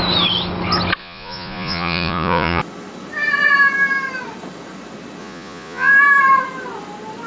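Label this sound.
cat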